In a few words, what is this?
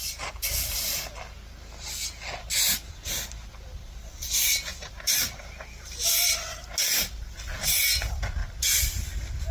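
shovel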